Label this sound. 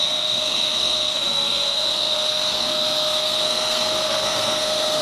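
robot fan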